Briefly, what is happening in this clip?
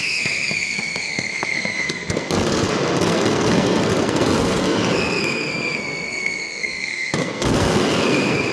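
Fireworks display: repeated clusters of whistling fireworks, each whistle falling in pitch, over a continuous barrage of bangs and crackling.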